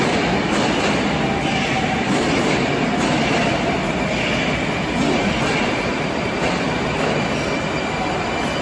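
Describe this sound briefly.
Moscow Metro 81-760/761 'Oka' subway train pulling into the station and slowing along the platform.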